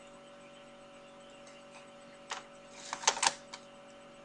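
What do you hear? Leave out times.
Small hard plastic items and a toy diary being handled on a desk.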